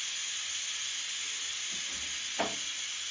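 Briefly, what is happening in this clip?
Steam hissing steadily from a pressure cooker cooking green grams, slowly fading, with a few faint clicks.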